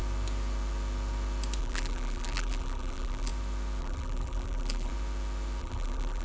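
Steady low electrical hum in the recording, with about half a dozen faint, sharp computer-mouse clicks scattered through the first five seconds.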